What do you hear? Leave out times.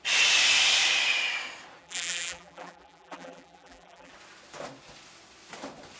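A large latex punchball balloon being blown up by mouth.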